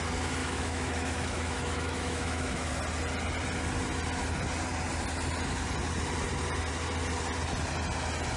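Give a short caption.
Bulldozer's diesel engine running loud and steady.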